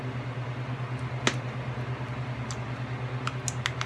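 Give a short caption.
Mushrooms and onions sizzling in a frying pan over a steady low hum.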